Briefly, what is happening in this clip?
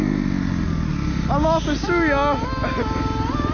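Kawasaki four-stroke single-cylinder dirt bike engine running under throttle as it is ridden.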